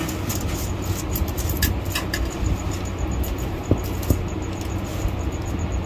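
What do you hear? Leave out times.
Iguana claws scratching and tapping as it scrambles over cages and enclosures.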